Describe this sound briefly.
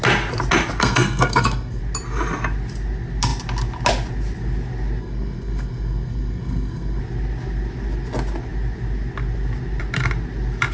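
Scattered clicks, taps and knocks of kitchen containers being handled on a stone countertop: a glass food container with a snap-lock lid and a plastic bento box, with their lids and parts set down and fitted. A steady low hum runs underneath.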